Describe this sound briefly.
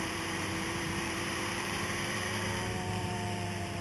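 Ultralight trike's engine running steadily in flight, with wind rushing over the microphone.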